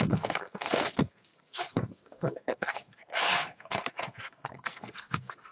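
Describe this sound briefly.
Plastic wrap on a sealed box of trading cards crinkling and being torn off by hand, with many sharp clicks and rustles of handling.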